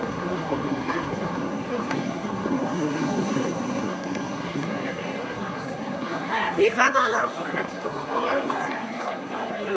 Lively street ambiance into one of the main commercial street of the center of Amsterdam.
Amsterdam, Netherlands, 28 March 2019